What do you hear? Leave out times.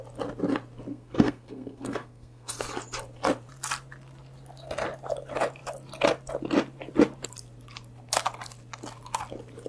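Close-miked eating sounds: a person biting into chocolate sweets, starting with a chocolate macaron, and chewing. Many crisp, irregular crunches and chewing sounds go on throughout.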